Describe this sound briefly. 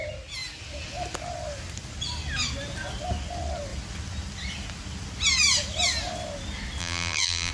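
Parakeets calling.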